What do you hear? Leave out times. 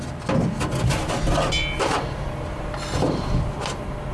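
Pliers working a copper propane line's fitting and a brass cap being threaded on to cap off the line: scattered metallic clicks, knocks and scraping.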